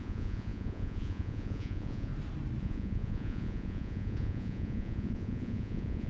Calgary +15 5th Ave SW bridge
sound of the bridge on the +15 walkway Calgary
Alberta, Canada